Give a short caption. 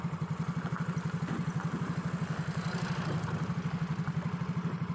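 A small engine running steadily at idle, a low, even, rapid pulsing.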